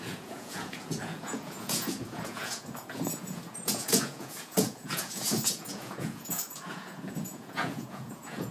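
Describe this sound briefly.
Two small dogs, a Yorkshire terrier and a Cavachon, play-wrestling on a rug.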